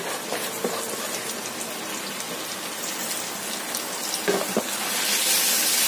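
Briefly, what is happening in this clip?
Frying sizzle in a wok as handfuls of shredded cabbage go into the hot sauce, with a few short knocks of the spatula against the pan.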